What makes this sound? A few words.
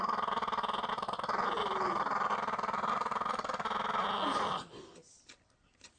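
dog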